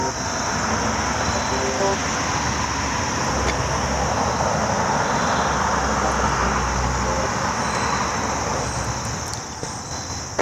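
A steady, high-pitched insect drone over a soft rushing noise that swells and then fades toward the end.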